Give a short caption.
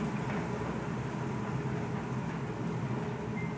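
Water-powered gristmill running: the wooden cog gearing and the 1,300-pound millstone turning and grinding corn, a steady low rumble with a few sharp knocks.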